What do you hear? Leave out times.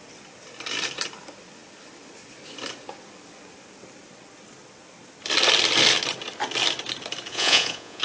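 Small clicks and knocks of model railway stock being handled on sectional track.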